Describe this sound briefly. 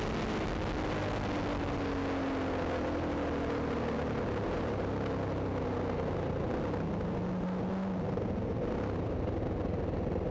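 Hyosung GT650 motorcycle's V-twin engine heard while riding.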